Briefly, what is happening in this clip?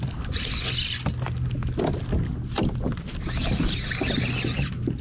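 Handling noise in a Hobie Outback kayak while a hooked redfish is being played: several sharp knocks and clicks.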